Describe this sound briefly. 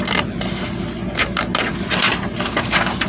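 Small scissors snipping and crisp plastic transfer film (Press-n-Peel paper) crinkling as it is cut out and handled: irregular sharp clicks and short rustles. A steady low hum runs underneath.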